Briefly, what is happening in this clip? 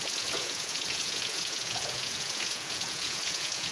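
Steady, heavy rain falling, a dense patter of individual drops over a constant hiss.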